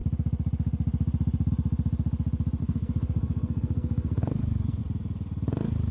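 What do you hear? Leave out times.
Yamaha Mio i125 scooter's single-cylinder four-stroke engine idling steadily through a Spyker aftermarket exhaust.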